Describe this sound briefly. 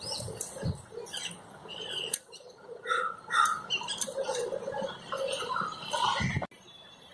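Irregular light metallic clicks and scrapes of hand tools on a Mahindra jeep's wiper arm as its retaining nut is fitted onto the wiper spindle.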